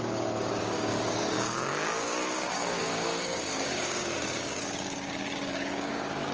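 Drag racing car's engine at high revs launching off the line, its note sweeping sharply up in pitch about one and a half seconds in, then settling to a steadier, lower engine tone as it goes away down the strip.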